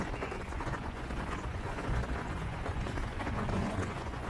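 Steady rain falling on wet pavement, an even hiss of drops.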